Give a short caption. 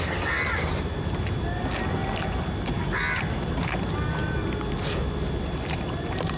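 Crows cawing several times in the background, with smaller birds chirping. Light sharp clicks of fingers on a steel plate come through now and then.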